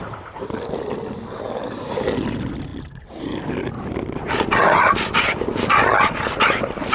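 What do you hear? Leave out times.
Black Labrador crashing through dense brush.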